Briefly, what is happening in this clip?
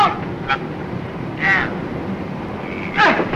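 Several short, high-pitched vocal cries that rise and fall in pitch, over a steady rumbling background noise.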